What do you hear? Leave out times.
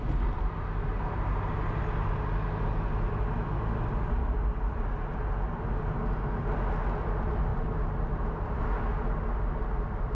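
Car driving at about 50–60 km/h, heard from inside the cabin: a steady low rumble of engine and tyre noise.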